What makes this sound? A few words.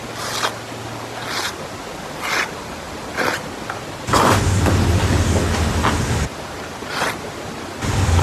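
paper cutting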